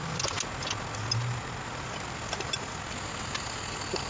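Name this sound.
pliers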